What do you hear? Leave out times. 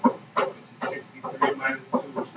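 A person laughing in short, irregular chuckles after a spoken phrase.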